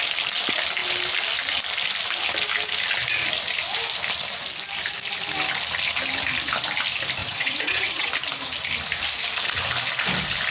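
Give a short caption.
Paneer cubes frying in hot oil in a kadhai, a steady crackling sizzle.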